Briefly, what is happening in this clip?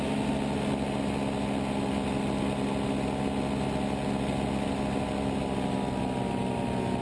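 Paramotor engine and propeller running steadily at cruise power, heard up close from the pilot's seat in flight.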